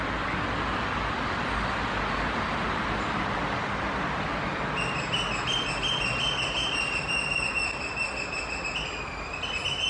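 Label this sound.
squeal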